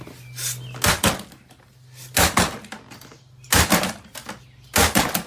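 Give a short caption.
Hammer blows on the plastic ball canister of a Dyson Big Ball vacuum cleaner.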